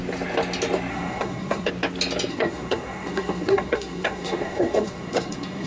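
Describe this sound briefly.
Irregular small metallic clicks and taps from a hitch installer's fish wire being twisted off a carriage bolt inside a car's frame rail, over a steady low hum.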